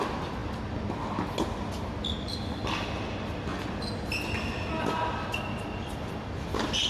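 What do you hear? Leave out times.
Tennis ball being struck by rackets and bouncing on an indoor hard court.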